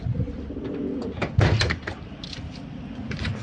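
Domestic pigeons cooing low, with a sharp knock about a second in and a few lighter clicks.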